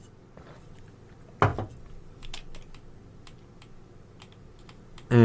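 Scattered light clicks of a computer keyboard and mouse at a desk, with a single louder knock about one and a half seconds in. Near the end a man gives a short hum that falls in pitch, the loudest sound here.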